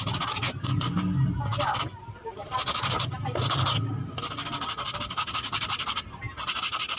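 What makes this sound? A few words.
nail file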